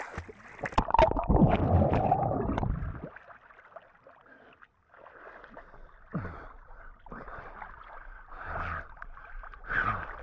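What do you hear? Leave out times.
Swimming-pool water splashing and sloshing as people swim and grapple.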